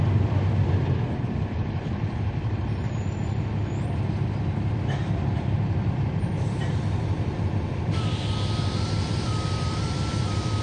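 Cummins ISL9 six-cylinder diesel engine of a NABI 40-foot transit bus running steadily, a deep hum heard from the rear of the bus. About eight seconds in, a hiss of air and a steady high tone start and carry on alongside the engine.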